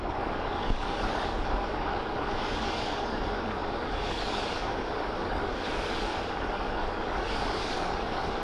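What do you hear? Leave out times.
Steam tank locomotive working slowly into the station.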